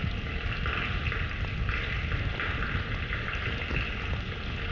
Houtrustweg, Den Haag - hydrophone rec inside a drain
Mic/Recorder: Aquarian H2A / Fostex FR-2LE
The Hague, The Netherlands, 1 May 2009